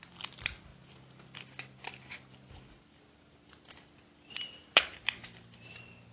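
Matchstick being pushed into the side of a cardboard matchbox to pierce a hole: faint scattered crinkling clicks and scrapes, with one sharper click about four and a half seconds in.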